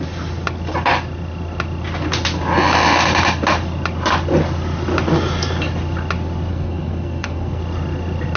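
Strobe of a Gentex SHG horn strobe flashing with a sharp tick about once a second, over a faint steady high tone and a low electrical hum. A louder burst of noise comes about two to three and a half seconds in.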